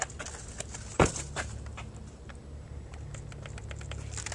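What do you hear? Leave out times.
Footsteps scuffing on concrete with camera handling noise and scattered clicks.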